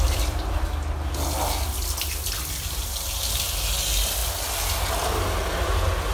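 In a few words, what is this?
water tap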